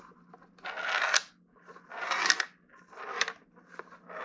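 Plastic puzzle pieces of a ThinkFun Tilt game sliding across the tilted plastic grid, four times, each slide a short rattle ending in a sharp click as the pieces stop against the grid's edge.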